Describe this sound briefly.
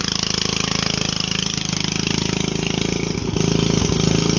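An engine or motor running steadily.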